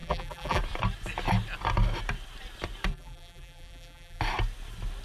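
Irregular knocks and a low rumble from a handheld action camera's microphone being jostled and buffeted. The knocks come thick in the first half, with another short burst near the end, over the faint hubbub of a crowded square.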